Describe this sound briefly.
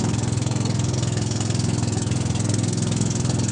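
Engine of a motorized outrigger boat running steadily under way, a constant droning note.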